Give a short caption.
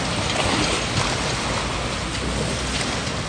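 A steady low engine drone, with wind and surf noise washing over it.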